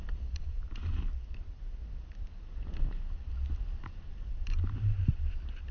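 Steady low rumble of wind buffeting a pole-mounted camera's microphone as a skier turns through deep powder, with a few soft swishes of skis cutting the snow and scattered light clicks.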